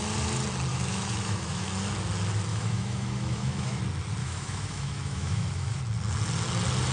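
Demolition derby cars' engines running hard and revving, their pitch rising and falling as they shove and ram each other in the dirt arena.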